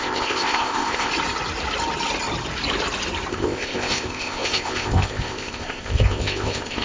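Water pouring in a steady trickling stream from a plastic jerrycan into a metal trough, with a soft low bump about two thirds of the way through.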